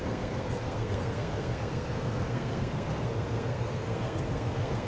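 Steady low mechanical drone with an even hiss over it, unchanging in level, from barn machinery.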